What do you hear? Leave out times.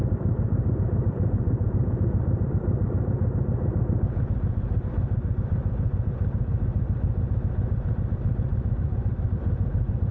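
Chopper motorcycle running under way, a steady, loud, low rumble throughout.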